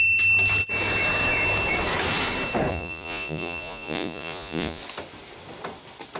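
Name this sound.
clock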